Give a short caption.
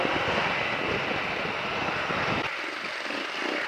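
Wind buffeting the microphone of a moving motorcycle over a steady engine and road drone.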